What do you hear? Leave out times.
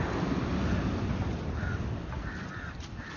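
Steady rushing noise of surf and wind, with wind buffeting the microphone.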